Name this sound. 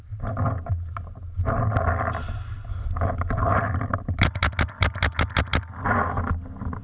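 paintball gun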